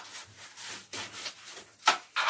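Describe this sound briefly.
Long-handled broom brushing and scraping along a ceiling and the underside of a loft shelf, with scattered scrapes and light knocks.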